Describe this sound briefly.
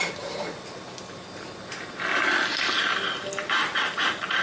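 Playback of a helmet-mic test recording through a phone's small speaker: scraping, rubbing and breathy noises of a motorcycle helmet being pulled on and its mic handled.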